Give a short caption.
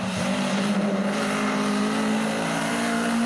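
Classic rally cars' engines held at high revs on a hillclimb run.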